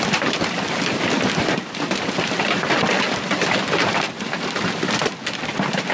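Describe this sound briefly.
Heavy hail pelting a lawn and the trees around it: a loud, steady rush of countless small impacts.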